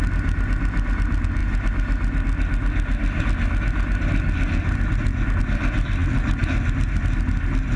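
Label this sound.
aircraft engine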